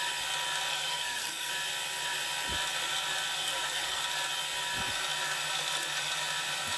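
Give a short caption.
Drilling machine running with a thin drill bit in the chuck, drilling small holes through a metal buffer beam brace and into the frame behind it: a steady whine.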